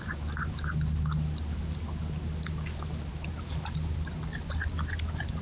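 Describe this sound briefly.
Coyote chewing and biting on a deer carcass's guts and bones: irregular wet crunches and cracks scattered through the whole stretch, over a steady low hum.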